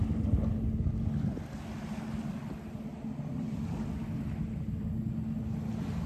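Personal watercraft engine running steadily at speed as the jet ski passes, with the hiss of its spray and wind buffeting the microphone.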